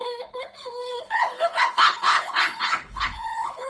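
Two young women laughing hard together: high, sliding squeals of laughter, then a quick run of rhythmic laugh bursts, with a brief low thump near the end.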